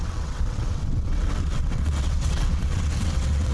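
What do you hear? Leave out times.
Wind buffeting the microphone.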